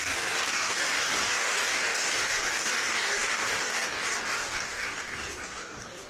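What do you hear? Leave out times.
A crowd applauding.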